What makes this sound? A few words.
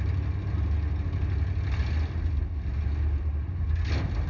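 car engine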